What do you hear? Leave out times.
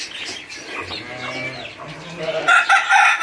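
Chickens clucking.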